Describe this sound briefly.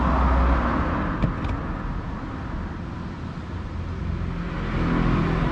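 A motor vehicle engine running.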